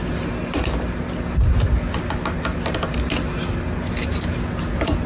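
Light, scattered clicks and taps of small 3D-printed resin model car parts being handled and pressed together, with a soft thump about one and a half seconds in.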